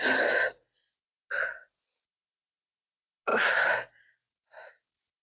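A person breathing hard with exertion during a workout: two loud, forceful exhales about three seconds apart, each followed by a softer short breath.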